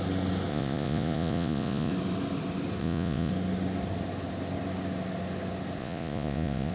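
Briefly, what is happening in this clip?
Compact rice combine harvester's engine running steadily with a low hum as it cuts and threshes, growing slowly fainter as the machine moves away across the field.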